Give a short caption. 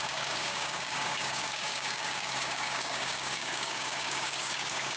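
Tractor-drawn Valentini FR implement working stony ground: a steady, dense mechanical noise over the low, even hum of the tractor engine running under load.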